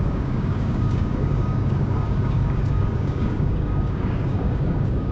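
Stationary electric tram humming at the platform: a steady low drone with a thin, steady high whine from its onboard equipment, and faint scattered ticks.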